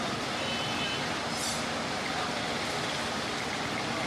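Steady roadside traffic noise, an even rumble and hiss of passing vehicles, with a brief faint high tone about a second in.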